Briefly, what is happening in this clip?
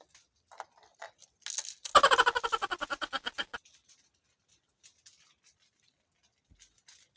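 Small objects and wrapping being handled on a wooden table: scattered light clicks and taps.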